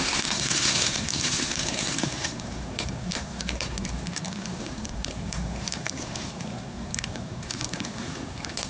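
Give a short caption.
A blade cutting dry bar soap, with many crisp cracks and snaps as slivers come off.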